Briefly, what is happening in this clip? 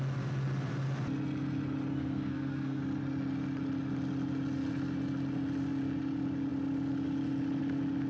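Heavy diesel engine of a large off-road haul dump truck running with a steady low drone.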